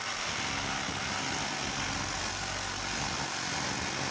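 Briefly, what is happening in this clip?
Electric hammer drill running in chipping mode, its chisel bit hammering a groove into a concrete block in a steady, unbroken din.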